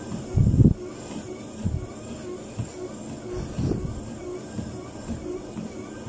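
Motorized treadmill running steadily, with the walker's footsteps thudding on the moving belt, the heaviest thud about half a second in.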